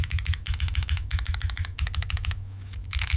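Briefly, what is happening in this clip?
Mechanical keyboard's modifier keys being pressed: a wilba.tech Salvation with lubed Cherry MX Black Clear Top linear switches and lubed TX stabilizers on a carbon fibre plate. A few scattered clicks.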